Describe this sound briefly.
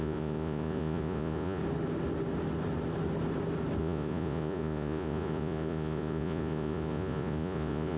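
Cabin drone of a De Havilland Canada Dash 8 Q400's Pratt & Whitney PW150A turboprops at taxi power: a steady hum with a low propeller tone and a higher one above it, heard from inside the cabin.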